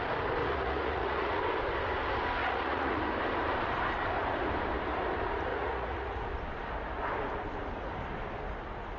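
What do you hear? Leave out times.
Boeing 777-300 airliner's twin jet engines at takeoff thrust as it rolls past on the takeoff run.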